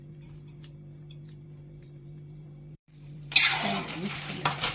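A faint steady hum, then from about three and a half seconds in, a loud stretch of a steel spoon scraping and clinking against a metal pot while spreading cooked rice.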